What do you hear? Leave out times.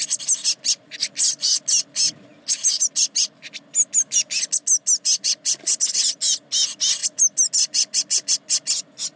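Blue tit nestlings, 18 days old, begging in a dense, rapid, high-pitched chatter inside the nest box while an adult is at the nest. The chatter comes in runs broken by short pauses, over a faint steady hum.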